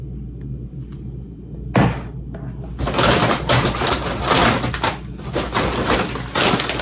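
A sharp knock about one and a half seconds in, then plastic food-packaging bags rustling and crinkling in repeated bursts as they are handled.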